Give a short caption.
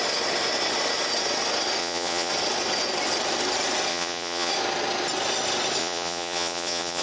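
Hand gouge cutting into a wooden blank spinning on a belt-driven wood lathe, a steady continuous scraping.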